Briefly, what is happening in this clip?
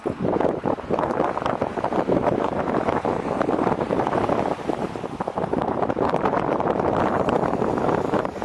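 Wind buffeting the microphone in loud, uneven gusts over the noise of city street traffic.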